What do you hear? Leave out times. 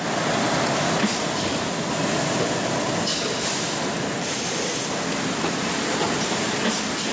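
Automatic PET water bottling line running: a loud, steady rush of air and machine noise with frequent short bursts.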